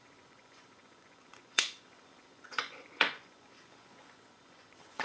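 Sharp clicks and taps of makeup packaging being handled: one about one and a half seconds in, two more about a second later, and a close pair near the end.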